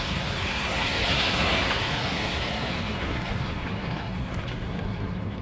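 Broth poured into a hot frying pan of toasted rice and vegetables, hissing and sizzling as it hits the pan. The hiss swells to its loudest about one and a half seconds in, then slowly dies down to a quieter simmer.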